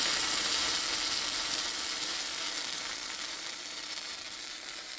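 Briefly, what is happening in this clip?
Millermatic 255 inverter MIG welder's arc running steadily in short-circuit transfer (a "short arc") with .035 wire and 75/25 gas at 22 volts.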